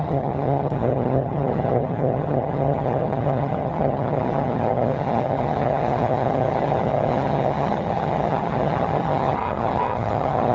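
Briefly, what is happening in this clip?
Vehicles driving through deep floodwater: an engine running under a steady wash of churned water.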